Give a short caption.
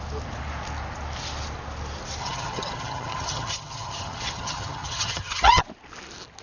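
Rustling of dry leaves and a low rumble on the microphone while walking on a creek bank.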